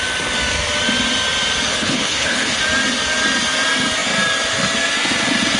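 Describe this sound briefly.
Eibenstock twin-paddle electric mortar mixer running steadily, its motor whining with a pitch that dips and recovers a few times, while the paddles churn hot-mixed lime mortar in a galvanised metal dustbin.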